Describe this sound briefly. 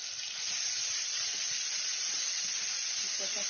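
Pounded chilli, belacan, shallot and garlic paste frying in hot oil in a wok.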